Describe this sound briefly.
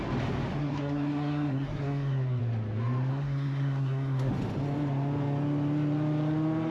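Mazda Miata race car's four-cylinder engine heard from inside the cockpit, running hard on track.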